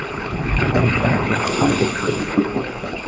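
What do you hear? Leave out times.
Scuba diver breathing through a regulator underwater.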